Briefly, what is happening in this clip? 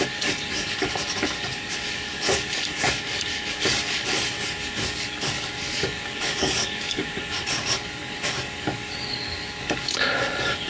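Water-soluble pencil scratching and rubbing across a wetted sheet of paper in many short sketching strokes.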